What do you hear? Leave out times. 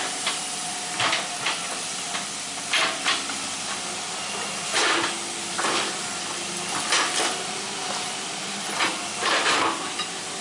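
Hitachi EX120 hydraulic excavator working: a steady diesel engine hum and hydraulic hiss, broken by irregular clanks and scrapes as the bucket and boom dig and dump soil.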